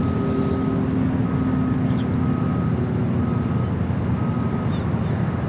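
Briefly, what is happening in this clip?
Steady low mechanical rumble with a hum across the docks.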